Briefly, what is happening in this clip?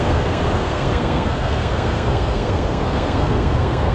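Sea surf washing onto the shore in a steady rush, with wind buffeting the microphone.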